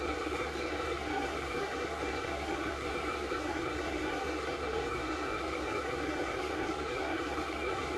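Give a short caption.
VEVOR 8 kW 12 V diesel air heater running steadily, its blower giving a constant whir with several held tones that sounds just like air blowing, nice and quiet.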